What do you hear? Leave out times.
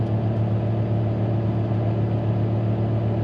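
Caterpillar motor grader's diesel engine running at a steady pitch while the machine drives along, heard from inside the cab as an even, low drone.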